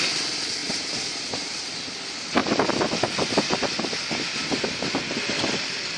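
Car driving through rain-flooded streets, heard from inside the cabin: a steady rush of tyre and water noise. A little under halfway in it turns louder and choppy, with a rapid string of sharp splashes.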